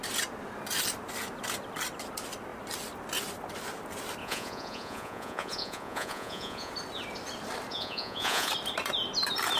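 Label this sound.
trowel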